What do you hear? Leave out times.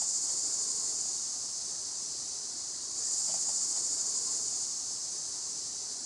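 Steady high insect buzz from crickets or cicadas.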